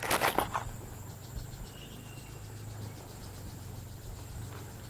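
A brief rustle and clatter of handling in the first second, then steady insect chirring, with a continuous thin high-pitched tone and a faint quick pulsing.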